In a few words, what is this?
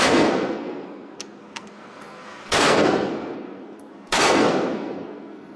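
rifle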